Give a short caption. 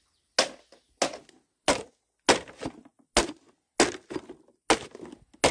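Machete chopping into a green bamboo pole.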